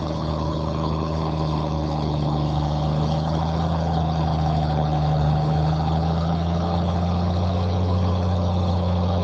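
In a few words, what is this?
car engine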